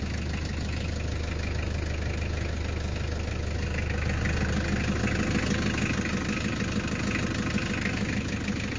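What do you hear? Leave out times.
A 1992 Nissan Vanette's 2.0-litre LD20 naturally aspirated diesel engine running steadily.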